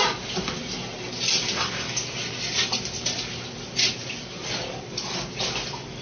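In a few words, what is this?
pots and pans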